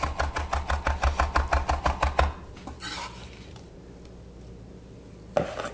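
Chef's knife rapidly chopping cilantro on a wooden cutting board, about seven quick, even strokes a second, stopping about two and a half seconds in. A single knock follows near the end.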